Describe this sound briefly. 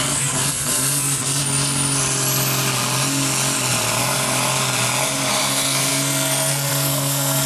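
Farm tractor's diesel engine running at full throttle under heavy load, dragging a tractor-pulling sled.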